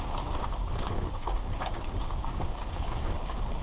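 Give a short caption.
A car driving on a wet road in the rain: a steady low rumble and tyre noise, with scattered sharp ticks of rain and drips hitting the car.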